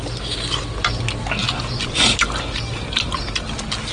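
Mouth sounds of people chewing and biting grilled softshell turtle meat, with irregular sharp clicks and smacks.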